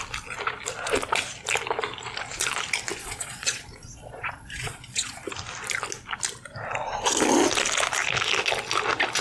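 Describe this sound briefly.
Close-miked eating: biting into and chewing seafood thickly coated in creamy sauce, with wet mouth sounds and a dense run of small clicks.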